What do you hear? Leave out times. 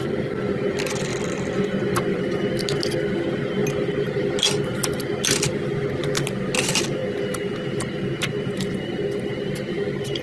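Slime and jelly balls being squeezed and poked by hand, giving scattered sharp clicks and pops over a steady low hum.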